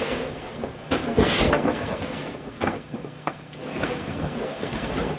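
Plastic raincoat rustling and an inflated vinyl pool being handled, its walls rubbing and knocking, with the loudest thump about a second in.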